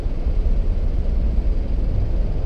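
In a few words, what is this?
siren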